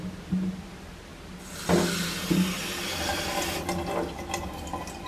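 Water running from a single-lever mixer tap into a stainless steel sink, starting about two seconds in and shut off by the lever about four seconds in, followed by a few small clicks and taps.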